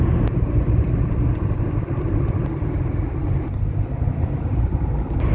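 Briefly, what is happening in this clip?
Car driving along a city road, heard from inside the cabin: a steady low rumble of engine and tyre noise that rises and eases a little with speed.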